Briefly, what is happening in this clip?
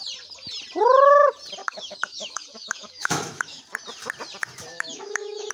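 A flock of chickens.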